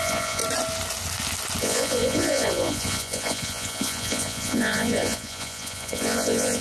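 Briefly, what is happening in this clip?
Sliced onions sizzling as they fry in hot oil in a black iron kadai, with a spatula stirring and scraping against the pan; the onions are being browned.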